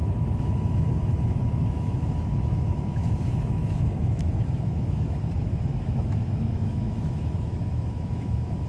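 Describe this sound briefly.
Cabin noise inside an Iveco Daily route minibus on the move: steady engine and road rumble with a faint, steady high whine.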